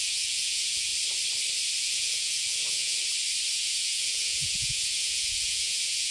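A steady, loud high hiss, with a couple of faint low knocks a little before the end.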